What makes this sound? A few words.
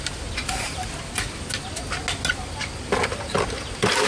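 trowel and bricks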